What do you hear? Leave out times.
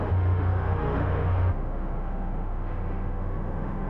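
Motor yacht's engines idling with a steady low hum.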